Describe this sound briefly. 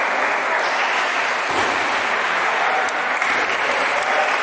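Dense, steady, applause-like hubbub of a busy table tennis hall, with no single sound standing out.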